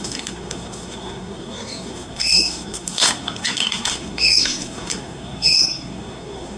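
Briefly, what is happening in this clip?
A bird chirping.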